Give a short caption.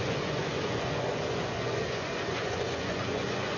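Large trailer-mounted wood chipper running under load, chipping tree trunks fed in by an excavator grapple. A loud, steady engine-and-cutting noise with a whining tone that sags and recovers several times.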